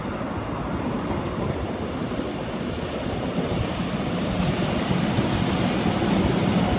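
Korail Line 1 electric commuter train running past on the tracks, a steady rail noise that grows louder as it comes by, with thin high squeals from the wheels joining in a little past halfway.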